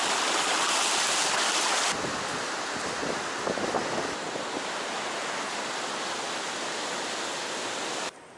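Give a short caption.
Ocean surf rushing and wind buffeting the microphone, with sudden shifts in level at cuts between shots.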